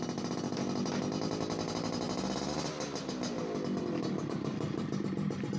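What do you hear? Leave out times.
Yamaha F1ZR's two-stroke single-cylinder engine running through a CRN aftermarket racing exhaust, idling with a rapid pulsing beat.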